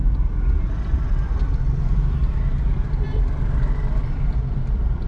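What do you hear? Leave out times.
Car driving through city traffic.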